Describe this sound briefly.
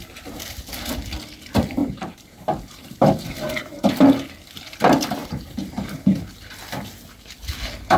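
Goats eating carob pods from a metal hay rack: irregular crunching, rustling and small knocks as they chew and pull at the feed.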